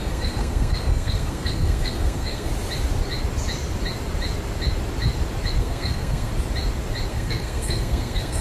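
Outdoor wetland ambience: a single insect chirping steadily at about three short chirps a second, over a soft background hiss.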